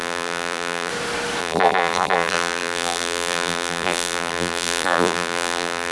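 Paintbrushes clicking and knocking against the palette and tabletop as one is put down and another picked up: a quick run of sharp clicks about two seconds in, then a few softer knocks.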